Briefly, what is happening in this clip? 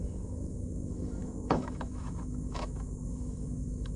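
Handling noises from unhooking a small fish that has swallowed the hook: a few sharp clicks and knocks.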